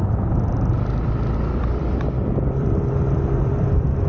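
Scooter engine running at low road speed, a steady low drone heard from the rider's seat along with tyre and road noise.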